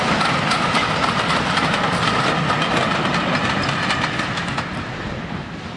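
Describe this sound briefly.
Dubbed recording of a full-size steam train passing.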